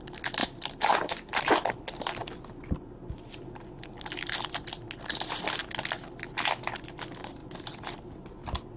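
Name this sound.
card pack wrapper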